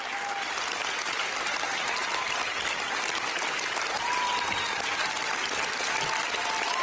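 Theatre audience applauding steadily, with a few voices cheering over the clapping.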